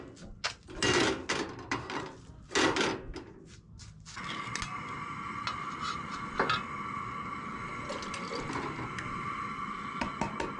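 Canned soup being emptied into a saucepan on a two-burner propane camp stove. Clattering and scraping of the pan and can come first. About four and a half seconds in, a steady hiss from the stove sets in. Near the end there is a quick run of taps as the can is knocked against the pan to shake the soup out.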